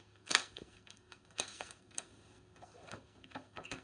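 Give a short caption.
Plastic shrink wrap being picked at and peeled off a Blu-ray steelbook case: irregular crinkles and small clicks.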